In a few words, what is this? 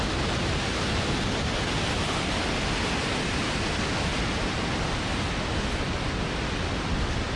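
noise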